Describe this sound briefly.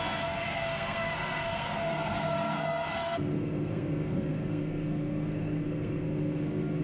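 Tractor engine running steadily while pulling a field sprayer, heard as a series of short edited clips.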